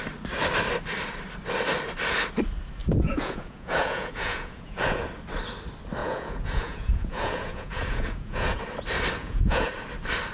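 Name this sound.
footsteps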